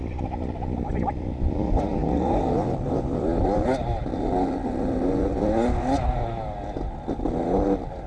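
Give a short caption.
Dirt bike engine revving and running hard under throttle, its pitch rising and falling with each twist of the throttle and gear change.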